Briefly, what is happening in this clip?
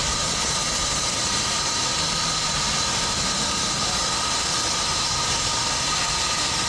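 Steam locomotive hissing steadily.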